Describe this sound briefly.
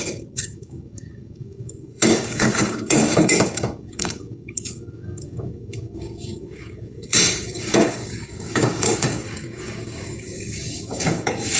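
Metal tongs clinking and scraping against a stainless steel pot as cooked food is stirred and lifted out.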